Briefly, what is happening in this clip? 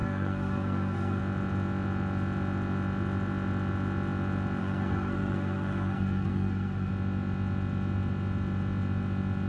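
Boeing 777-300 jet engines heard from inside the passenger cabin in flight after takeoff: a loud, steady drone with several held tones over it.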